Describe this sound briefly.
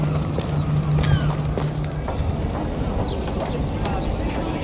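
A person and a dog walking on a concrete marina pontoon: footsteps and many light clicks and taps.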